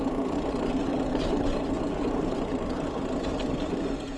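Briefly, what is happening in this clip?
Mountain bike rolling along a dirt forest singletrack, its knobby tyres giving a steady buzzing hum over the rattle of the bike.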